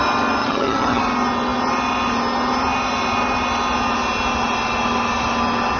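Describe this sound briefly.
Electric rotary buffer with a wool pad running steadily, polishing compound on a plastic headlight lens; a steady motor whine whose pitch wavers slightly.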